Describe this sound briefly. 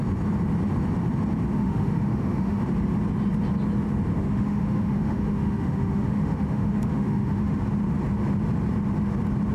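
Cabin noise inside a Boeing 737-800 on final approach: the steady roar of its CFM56 turbofan engines and the airflow over the fuselage, with a constant low hum running under it.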